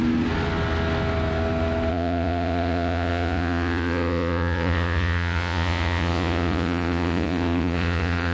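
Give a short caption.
Yamaha R1 inline-four sportbike engine under hard track riding: its pitch climbs and drops back again and again as it revs out and shifts through the gears, with longer falling sweeps as it slows for corners. Heavy wind rush on the bike-mounted camera runs underneath.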